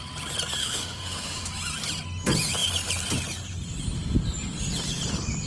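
Small electric motor and gearbox of an Axial SCX24 Deadbolt 1/24-scale RC crawler whining faintly as it drives over loose gravel, with a short knock about halfway through.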